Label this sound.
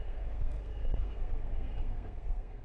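reversing alarm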